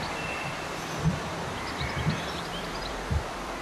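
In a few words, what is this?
ambience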